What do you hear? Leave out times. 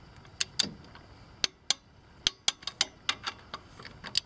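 Hand ratchet wrench clicking in short irregular runs as it is swung back and forth, tightening a bolt on the exhaust manifold of a Willys F134 engine.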